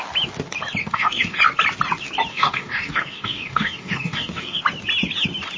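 A flock of eight-to-nine-week-old chicks peeping continuously in many short, high calls while pecking cracked corn and wheat from a gloved hand, with quick clicks of pecking mixed in.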